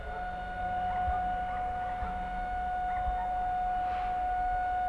Koscielisko, Chotaz Bor, firefighter siren at night
8 September 2011